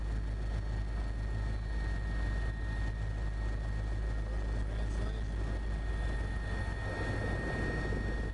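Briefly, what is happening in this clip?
Agusta A109S Grand helicopter heard from inside the cabin, its twin turboshaft engines and rotors running with a loud low drone and a steady high whine.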